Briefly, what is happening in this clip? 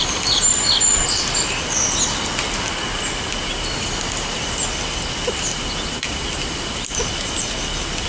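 Small birds chirping in several short bursts of high notes, over a steady background hiss and a faint constant high tone.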